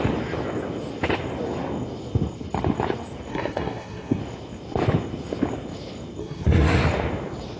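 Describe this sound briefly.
Fireworks going off: a string of sharp bangs and pops.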